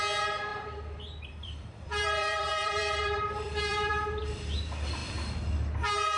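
Train horn blowing three times: a short blast, a longer one of about two and a half seconds, and a third starting near the end, over a steady low rumble from the passing train.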